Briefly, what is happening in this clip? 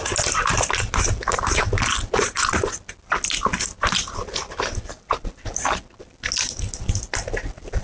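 A person chewing and crunching food close to the microphone, in quick irregular crackles and clicks.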